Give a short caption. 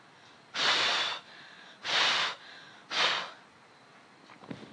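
A woman breathing hard from exertion during a floor exercise.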